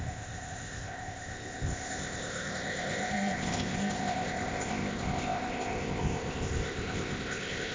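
PKP Intercity EU160 Griffin electric locomotive and its Intercity coaches pulling away from the platform. A steady electric whine from the locomotive fades out about two-thirds of the way through, and the rolling wheel-on-rail noise of the coaches slowly grows louder.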